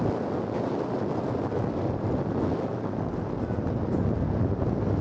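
Steady rushing of wind and running noise heard from inside a cable car on an aerial tramway as it descends, with wind on the microphone.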